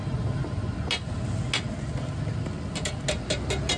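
Metal spatula clacking against a flat griddle: two single strikes, then a quick run of about seven taps near the end, over a steady low rumble.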